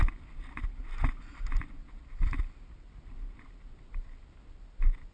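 Footsteps tramping through tall, clumpy grass, with thumps and rustles on a body-worn camera: several irregular heavy thuds, the loudest just after the start.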